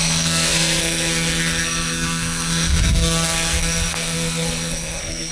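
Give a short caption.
Eachine E120S RC helicopter flying, its electric motor and spinning rotors making a steady buzzing whine that shifts slightly in pitch as it manoeuvres.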